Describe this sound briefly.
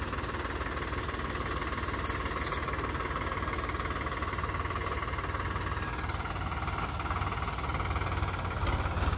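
Sonalika DI 50 three-cylinder diesel tractor engine running steadily.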